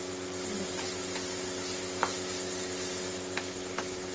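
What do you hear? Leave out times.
Steady electrical hum with a faint hiss, made of several fixed tones, broken by a few sharp clicks.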